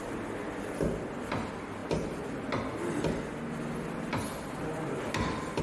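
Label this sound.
hand crank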